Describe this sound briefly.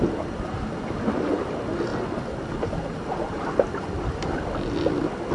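Bavaria 36 sailing yacht moving slowly under sail: a steady wash of water along the hull and wind.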